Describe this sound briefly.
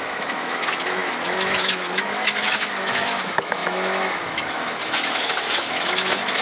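Rally car engine at full throttle heard from inside the cabin, climbing in pitch and dropping back at each gear change, with gravel and stones rattling against the underbody.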